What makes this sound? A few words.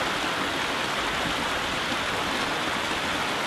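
waterfall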